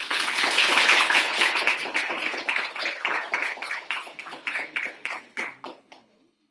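Audience applauding; the clapping thins out to a few scattered claps and dies away near the end.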